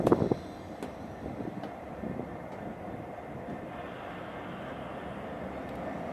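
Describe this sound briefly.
Slow-moving train of Class 92 electric locomotives rolling along the platform, pushed from behind by a Class 66 diesel locomotive.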